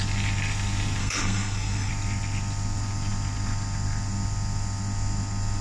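Stovetop moka pot brewing, coffee welling into the upper chamber with faint crackling and sputtering over a steady low hum. A single sharp click comes about a second in.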